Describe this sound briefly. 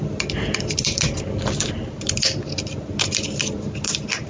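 Small irregular plastic clicks and taps of AAA batteries being fitted into the battery compartment of a plastic LEGO Super Mario interactive figure.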